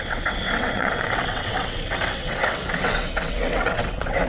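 Plastic toy car's gear mechanism ratcheting as the car is pressed and pushed along a tabletop: a rapid, even clicking over a faint steady whir.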